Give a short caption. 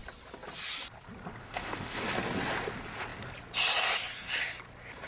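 Divers in dry suits and dive gear plunging into the sea from a boat: several rushing splashes.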